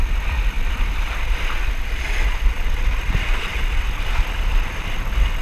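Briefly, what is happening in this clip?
Water rushing and splashing along the hull of a boat under way, with wind rumbling on the microphone.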